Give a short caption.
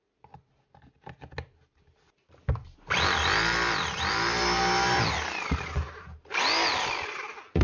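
Bosch GBH 4 DFE rotary hammer test-run after repair.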